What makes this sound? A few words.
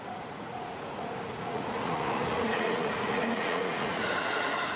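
level crossing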